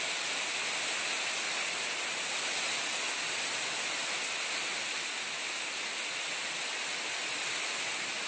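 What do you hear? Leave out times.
Heavy rain pouring down in a rainstorm: a steady, dense hiss with no breaks.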